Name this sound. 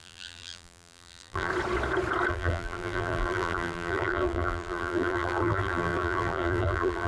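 water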